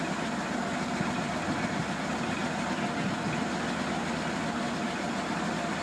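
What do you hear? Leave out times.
The 1976 Ford F800 grain truck's Ford 391 gas V8 idling steadily.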